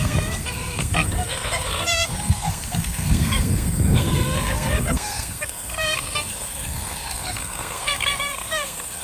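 Marsh birds calling repeatedly: short calls that rise and fall in pitch, busiest in the first half and again near the end. A low rumble runs under the calls and drops away about four and a half seconds in.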